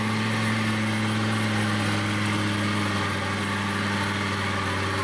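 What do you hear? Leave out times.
Engine of a modified off-road 4x4 held at high revs under heavy load as it claws up a steep muddy slope, with its wheels spinning.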